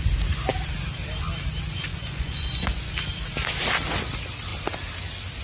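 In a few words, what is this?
cricket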